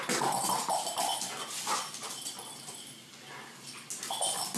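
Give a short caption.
Irish setter whining and whimpering in short bursts while it moves about, with sharp clicks of its claws on a wooden floor.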